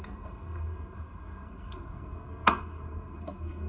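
Mayonnaise being scooped out of a glass jar with a utensil into a plastic mixing bowl, with faint ticks and one sharp click of the utensil on the jar about two and a half seconds in, over a steady low hum.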